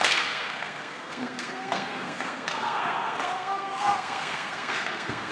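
Live ice hockey play in a rink: one loud sharp knock of puck and stick about a third of half a second in, then lighter clacks of sticks and puck over the steady scrape of skates on the ice, with players' voices calling out in the middle.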